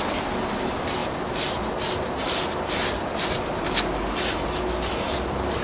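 Hands rubbing and pressing along the edges of a vinyl window sash and its freshly set glass pane: a run of soft rubbing strokes about two a second, with a single light tap a little after three and a half seconds in.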